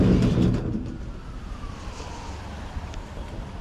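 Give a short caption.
A metal roller garage door rattling as it is pulled down. A click comes just before it.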